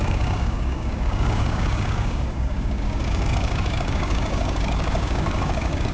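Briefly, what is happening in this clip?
Class 37 diesel locomotive's English Electric V12 turbocharged engine running steadily.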